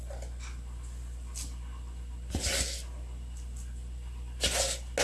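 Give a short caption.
Silicone spatula scraping firm ground poppy seed filling out of a plastic bowl and dabbing it onto rolled yeast dough: a few short, soft scrapes and taps with quiet between them.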